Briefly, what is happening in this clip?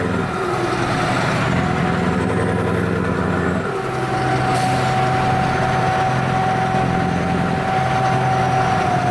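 Scania V8 truck engine running at motorway speed, heard from a car driving alongside, over road and wind noise. Its note steps up or down a few times.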